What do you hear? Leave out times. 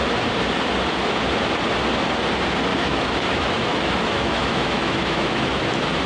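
Steady, even hiss at a constant level with no distinct events: a background noise bed with no other sound over it.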